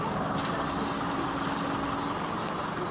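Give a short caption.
Scania NewOmnicity city bus heard from inside the passenger cabin: the engine runs with a steady hum under a constant rumble of cabin noise.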